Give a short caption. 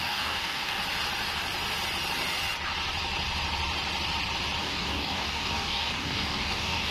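Band sawmill running steadily as its blade saws wadang (bayur) timber, with a constant high whine over the machine's hum.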